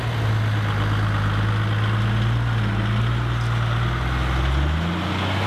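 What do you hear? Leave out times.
Chopped LandCruiser 4WD's engine running at low revs as it crawls through a muddy rut.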